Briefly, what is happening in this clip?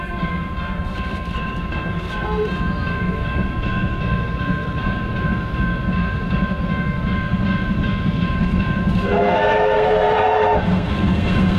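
Two steam locomotives hauling a passenger train approach with a building rumble.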